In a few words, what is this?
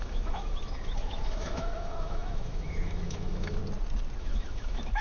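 rooster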